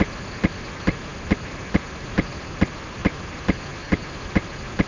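Steady, regular ticking, a little over two ticks a second, over a faint hiss.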